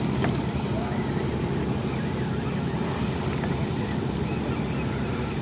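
Steady low hum of a boat's engine idling.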